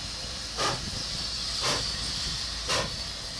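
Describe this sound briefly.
Nickel Plate Road 765, a 2-8-4 Berkshire steam locomotive, moving slowly past.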